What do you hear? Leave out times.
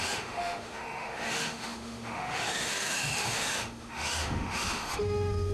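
WPL D12 RC kei truck driving: its small electric motor and gears whine, rising and falling with the throttle.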